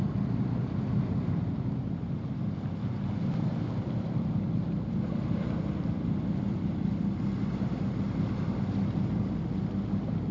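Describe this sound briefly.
Steady low drone of a passing RORO cargo ship's engines, with water washing along its hull.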